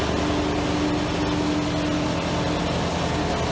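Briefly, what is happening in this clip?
GR 650 UC rubber band granulator running: a loud, steady machine din under a constant hum.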